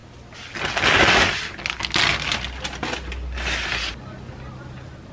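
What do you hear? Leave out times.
A chef's knife slicing raw beef on a wooden cutting board.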